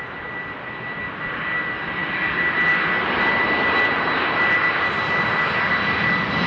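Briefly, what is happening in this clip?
Boeing 747-400F's four turbofan engines on a low landing approach.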